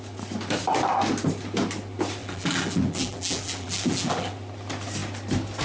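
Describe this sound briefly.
Scattered knocks, clicks and clatter of household handling, over a steady low hum.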